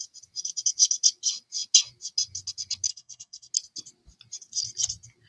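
A Stampin' Blends alcohol marker's tip scratching on cardstock in quick, short strokes, about five a second, as a stamped image is shaded.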